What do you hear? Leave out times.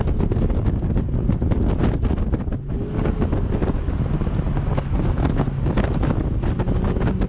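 2001 Ford Mustang GT's 4.6-litre V8 engine pulling hard through an autocross run.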